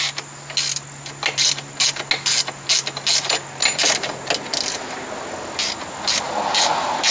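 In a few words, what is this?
socket ratchet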